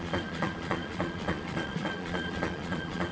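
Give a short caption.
Dog treadmill running with a steady high-pitched motor whine.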